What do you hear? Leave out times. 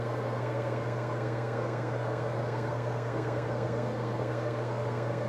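Steady mechanical hum with an even hiss, like a running fan, unchanging throughout.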